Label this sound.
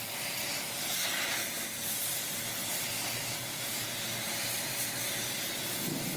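machine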